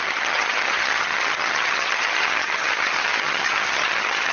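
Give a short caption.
Audience applauding steadily: sustained, even hand-clapping from a large concert audience.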